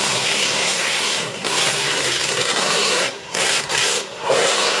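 Monster truck engine revving. It holds a steady note at first, then the pitch falls and rises several times in the second half as the truck climbs onto a crushed car.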